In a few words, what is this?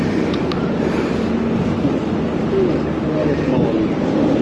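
fishing reel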